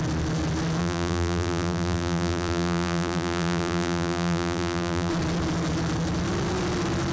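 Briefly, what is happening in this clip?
Aerosky H100 quadcopter's electric motors and propellers buzzing steadily in flight, very loud as heard from its onboard camera, the pitch shifting slightly from moment to moment as it hovers and manoeuvres.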